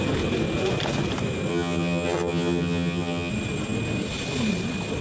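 Steady jet airliner cabin noise, the even rush of engines and air inside the cabin, with a faint constant high tone. Two sharp clicks come about a second and two seconds in.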